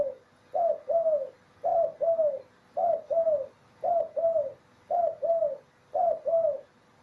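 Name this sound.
dove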